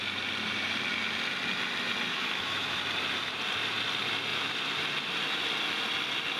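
Countertop blender motor running steadily, churning a thick, heavy batter of ripe bananas and oat flour.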